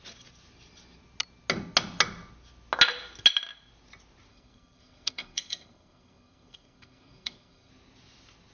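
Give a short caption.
Wrench clicking and clinking against the brake caliper bracket bolts and rotor as the bracket is unbolted: scattered metallic clicks.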